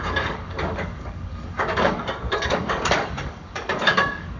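Truck-side tarp winch being cranked by hand with a crank bar, its ratchet clicking in an uneven run as the winch strap is drawn tight on the rear tension arm.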